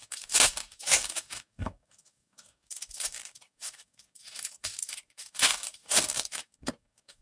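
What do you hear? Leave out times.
Hands opening a trading-card box and handling its stack of foil card packs, in irregular bursts of crinkling, tearing and rustling of wrapper and cardboard.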